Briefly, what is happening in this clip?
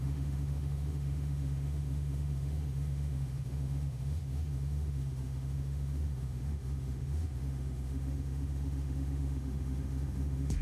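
Car driving under way: the steady low drone of a 1973 Chevy Caprice convertible's twin-turbo LS V8 engine with road noise.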